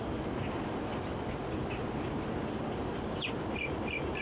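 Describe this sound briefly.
Outdoor ambience.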